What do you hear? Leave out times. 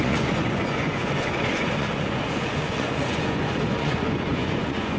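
Freight train of loaded hopper wagons rolling past behind an electric locomotive: steady wheel rumble and clickety-clack over the rail joints, with a low steady hum.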